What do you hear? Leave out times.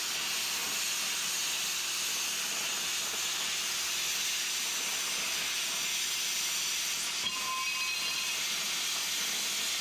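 Plasma cutter cutting through steel plate: a steady, loud hiss of the cutting arc and air.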